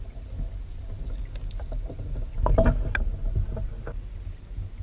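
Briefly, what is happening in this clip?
Flowing river water heard through an underwater camera.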